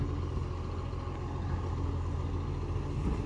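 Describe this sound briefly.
Diesel engine of a side-loader rubbish truck running while its automated arm handles wheelie bins.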